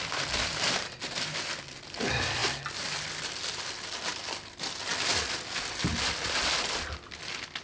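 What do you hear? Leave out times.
Plastic packaging crinkling and rustling as the TV's remote control is unwrapped, irregular and ongoing.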